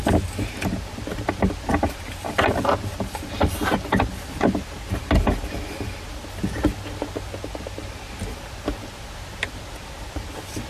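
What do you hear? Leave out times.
Hands fitting and adjusting the arms and holders of a Bulletpoint RUBIGRID dash mount.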